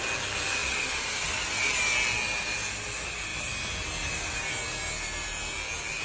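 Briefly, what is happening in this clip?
Electric angle grinder cutting into the steel door edge of a small safe near the hinge.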